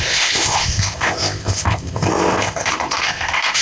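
A picture-book page being turned by hand: paper rustling, with a quick run of crackles near the end.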